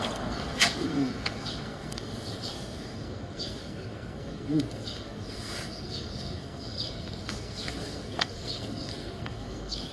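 A bird chirping over and over, short high chirps about once a second, with a sharp click about half a second in.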